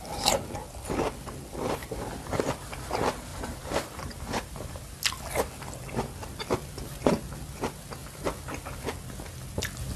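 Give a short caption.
Close biting and chewing of crisp wax apple (jambu air) dipped in rujak sauce: a steady run of wet crunches.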